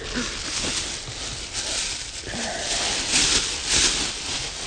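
Thin plastic bag rustling and crinkling as it is handled and a shot squirrel is put into it, with two sharper, louder crackles about three and a half and four seconds in.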